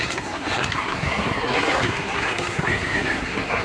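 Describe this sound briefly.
Shallow seawater sloshing and lapping around dogs wading and lying in it, with a few faint clicks.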